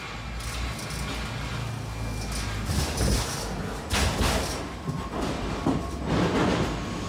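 Truck cab on the road: steady low drone of the DAF XF 530's engine and rolling road noise, with several short knocks and rattles between about two and a half and six and a half seconds in.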